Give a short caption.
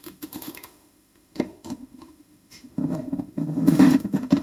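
Tongs scraping and clicking against a plastic deli cup lid as it is worked loose and lifted off.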